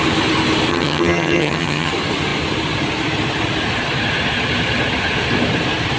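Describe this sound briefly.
Large diesel engine idling steadily.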